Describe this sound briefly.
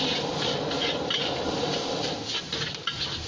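Nasi goreng frying in a wok: steady sizzling while a metal spatula scrapes and knocks against the pan.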